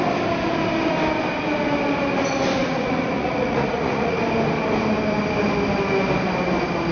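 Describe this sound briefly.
Rusich 81-740/741 metro train's traction drive whining, the pitch falling steadily as the train slows.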